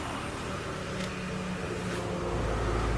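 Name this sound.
engine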